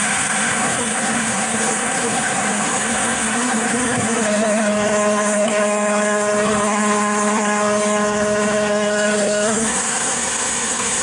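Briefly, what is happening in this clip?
Logan 12-inch lathe, converted to CNC, running and taking a turning pass on a pulley blank, the tool shaving off chips.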